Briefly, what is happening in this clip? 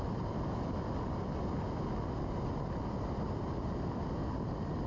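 Loud, steady rush of wind over the microphone of a rigid-wing hang glider in flight.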